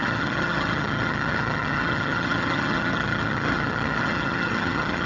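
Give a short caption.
Tecumseh HMSK80 single-cylinder snowblower engine running steadily.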